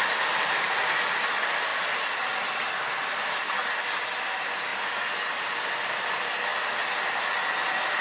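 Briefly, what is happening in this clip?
OO-gauge model trains running on the layout's track: a steady rattle of wheels on rails, joints and points with the whirr of their motors, never stopping.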